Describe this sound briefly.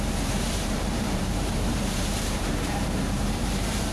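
Pilot boat's engine running with a steady drone under the rush and splash of churned water along its hull, with wind buffeting the microphone.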